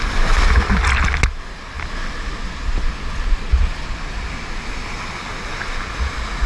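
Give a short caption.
Whitewater rapids rushing loudly around a kayak, with heavy low rumbling buffeting on the camera microphone.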